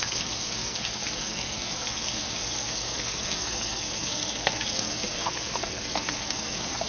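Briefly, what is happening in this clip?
Fish fillets and sliced potatoes frying in oil in two skillets: a steady sizzle with scattered small pops and crackles.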